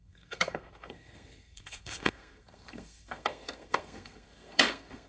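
Handling noise: an irregular series of clicks, knocks and rustles, with no motor running. The loudest clicks come near the end.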